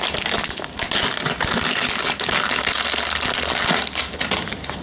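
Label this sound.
plastic bag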